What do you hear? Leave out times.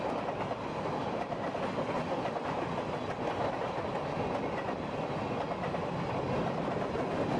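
Freight train of covered grain hopper cars rolling past close by, steel wheels clacking over the rail joints over a loud, steady rumble.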